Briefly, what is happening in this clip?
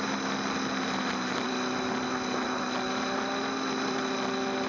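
Motorcycle engine at a steady cruise under a rush of wind noise.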